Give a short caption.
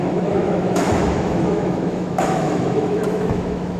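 Badminton rackets striking the shuttlecock in a doubles rally.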